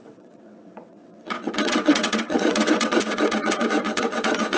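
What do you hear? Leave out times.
Hand saw cutting through an aluminium threshold profile in quick back-and-forth strokes.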